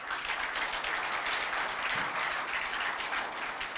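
Audience applauding: many hands clapping at a steady level, easing off near the end.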